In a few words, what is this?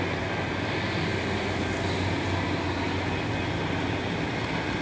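machinery hum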